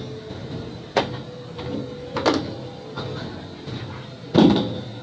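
Several separate knocks and clatters of props being picked up and set down on a low table, the loudest about three-quarters of the way through, over a faint steady hum.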